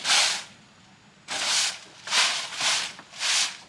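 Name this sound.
scraping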